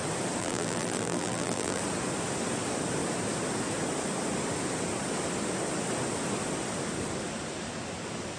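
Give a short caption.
Waterfall and rushing water.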